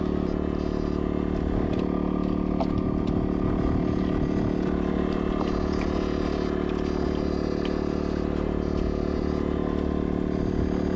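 Steady motor drone with a fixed pitch and no change in speed, with scattered light clicks and crackles over it.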